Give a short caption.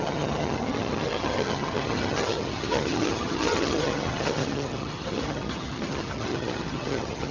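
Diesel locomotive air horn sounding a long blast.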